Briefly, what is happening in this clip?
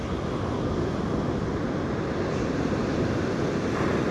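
Ocean surf breaking and washing up a sandy beach.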